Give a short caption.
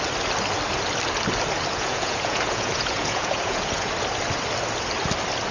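Shallow mountain stream flowing over rocks, a steady babbling rush, with a few short knocks scattered through it.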